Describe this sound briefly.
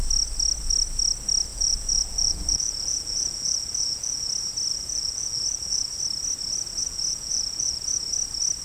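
Crickets chirping: one high chirp pulses in an even, rapid rhythm.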